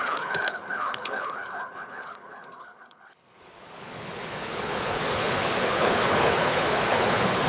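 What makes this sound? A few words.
goose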